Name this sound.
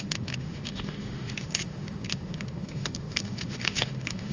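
film camera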